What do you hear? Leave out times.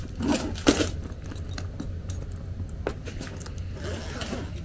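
Scattered small clicks and clinks of HVAC test instruments being handled: probe clips, leads and a meter knocked together.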